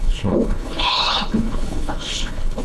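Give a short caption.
Sheep bleating.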